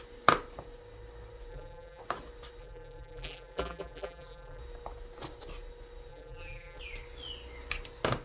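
Light clicks and taps of a roller and hands working a piece of cold porcelain dough on a work surface as it is rolled out thin, over a faint steady hum. A few short, high, falling squeaks come near the end.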